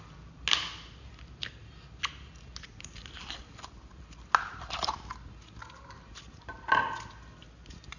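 A small plastic slime tub being unscrewed and white slime pulled out of it and squeezed by hand: irregular crackles and clicks, with a few louder pops, the loudest about four and a half seconds in and again about seven seconds in.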